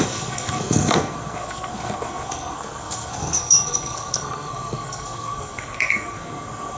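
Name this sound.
knocks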